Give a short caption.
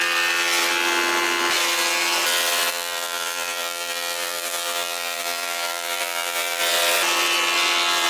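Strength-brand wide thickness planer running, its cutter head shaving boards fed through it: a steady motor whine under the hiss of cutting.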